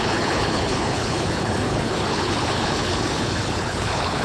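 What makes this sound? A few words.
ambient noise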